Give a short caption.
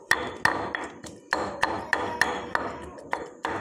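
Pestle pounding grilled eggplant, chili and herbs in a mortar: quick, regular strokes with a few short pauses, mashing the paste for Thai eggplant soup.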